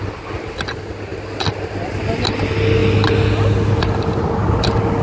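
Sharp knocks at an even pace, about one every 0.8 s, with a steady low hum like a running motor setting in about halfway through.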